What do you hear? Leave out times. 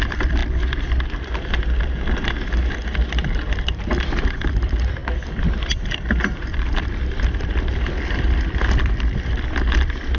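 Mountain bike rolling fast over a dirt singletrack trail: a steady rumble of wind on the microphone with tyre noise, and frequent irregular clicks and rattles from the bike jolting over bumps.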